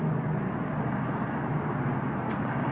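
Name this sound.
traffic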